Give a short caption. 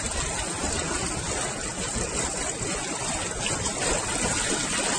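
A jet of water spraying onto a metal airbrush body held in a rubber-gloved hand, rinsing off the cleaning foam.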